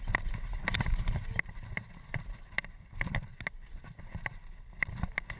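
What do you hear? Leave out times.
Downhill mountain bike rolling over a dirt and rock trail, tyres on gravel with a low rumble.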